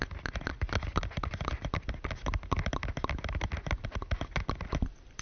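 Dry ASMR mouth sounds, a rapid irregular run of tongue clicks and lip smacks close to a condenser microphone.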